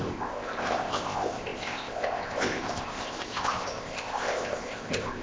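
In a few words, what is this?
oars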